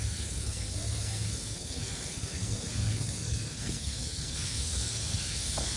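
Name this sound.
forest ambience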